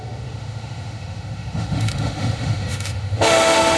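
Approaching diesel freight locomotive running with a low steady engine sound, then its air horn sounding a loud sustained blast that starts about three and a half seconds in.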